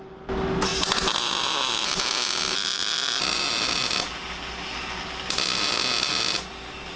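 MIG welder arc running as welds are laid on steel tubing: one weld of about four seconds starting just under half a second in, then a shorter one of about a second.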